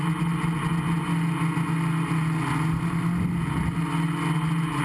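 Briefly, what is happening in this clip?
Gaui 500X quadcopter's electric motors and propellers buzzing steadily in flight, recorded from the airframe itself, the pitch shifting slightly now and then as the throttle changes.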